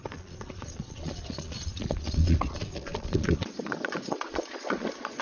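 Horses' hooves clip-clopping on a paved lane: a mare and her foal moving at an easy pace, with irregular overlapping hoof strikes.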